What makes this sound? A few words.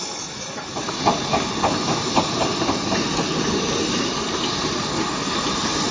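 steam locomotive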